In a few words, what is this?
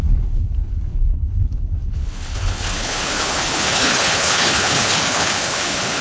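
stream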